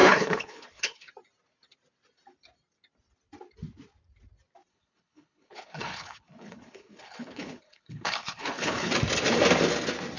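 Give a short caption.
Hoes and shovels scraping and digging through gravel and stones of landslide debris, with stones clattering and clinking, in several long stretches of work.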